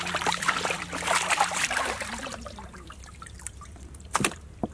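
Water splashing and dribbling as raw mutton legs are dunked and rinsed in a large pot of water; the splashing eases off after about two and a half seconds. Two sharp knocks come near the end.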